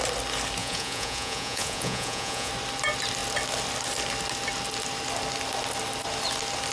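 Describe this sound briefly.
A plastic rice paddle stirs and fluffs freshly cooked rice in a metal hagama, with soft scraping. Several sharp knocks of the paddle against the pot stand out as the loudest sounds.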